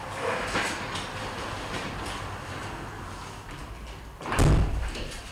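Rustling and shuffling movement noise, with a loud, low thump about four seconds in.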